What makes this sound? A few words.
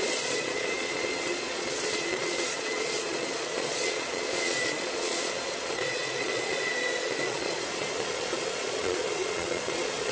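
belt sander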